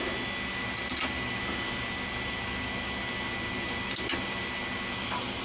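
Two pairs of short clicks from the push-button switches on a Kikusui COS6100M oscilloscope's front panel, about three seconds apart, over a faint steady hum.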